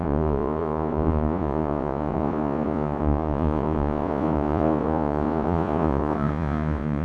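Steady rush of whitewater river rapids heard from a raft running through them, with wind buffeting the microphone.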